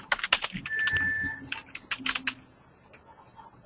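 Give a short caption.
Typing on a computer keyboard: irregular runs of key clicks.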